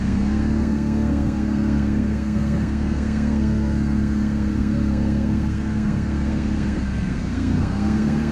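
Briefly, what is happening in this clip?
An ATV engine running under throttle across sand.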